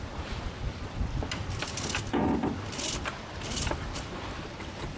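Catalina 37 racing sailboat under way: a steady rush of wind and water along the hull. Scattered clicks and knocks come from the deck gear, the loudest a little over two seconds in.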